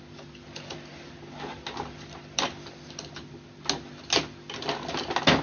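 Scattered clicks and light knocks of plastic and metal parts being handled and fitted on a laser-printer fuser assembly, a few sharper ones in the middle, over a low steady hum.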